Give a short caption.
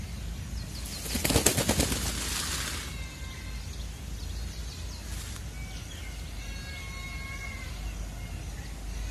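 Indian peacock raising and shaking its train feathers in display.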